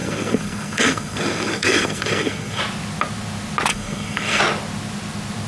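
Handling noise from a smartphone in a plastic case being turned over in the hands: scattered soft rustles and scrapes, with a couple of sharp clicks of fingers on the phone and case a little after the middle, over a faint steady hum.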